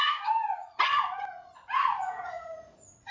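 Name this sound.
dog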